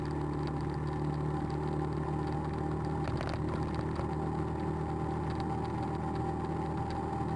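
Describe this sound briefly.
Motorbike engine running at a steady cruising speed while riding, an even drone over road and wind noise.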